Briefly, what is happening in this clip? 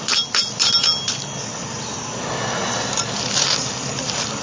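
Jungle insects buzzing steadily.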